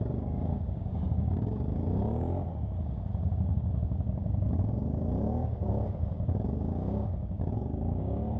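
ATV engine revving in repeated rising surges while working to get out of deep mud, over a steady low engine rumble.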